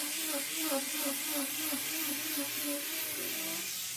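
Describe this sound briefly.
Small corded handheld power tool running against a wooden panel, its motor whine wavering up and down in pitch as it is pressed and moved over the wood, under a loud hiss.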